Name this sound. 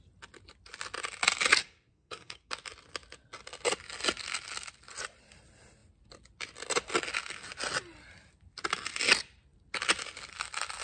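foam scraping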